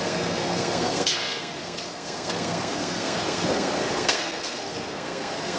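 Cross wedge rolling mill running with a steady mechanical din as it rolls a hot billet, broken by sharp metallic clanks about one and four seconds in. Near the end comes a louder metal clank that rings on.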